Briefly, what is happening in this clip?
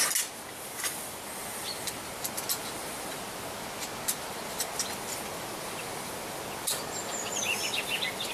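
MX-80 pistol crossbow.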